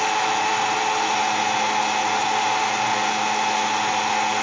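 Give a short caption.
Electric countertop blender switched on and running steadily, its motor whining evenly as it blends a thin batter of gram flour, yogurt, onion and water.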